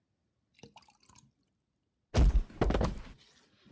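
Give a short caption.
Water dripping and pouring from a plastic water bottle.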